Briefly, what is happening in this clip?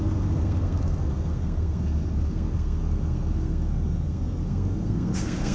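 A vehicle's engine running with road noise.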